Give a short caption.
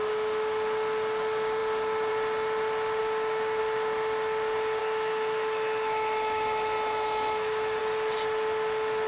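Router in a router table starting and spinning up to a steady high whine, with a shop vacuum on the dust hose running alongside.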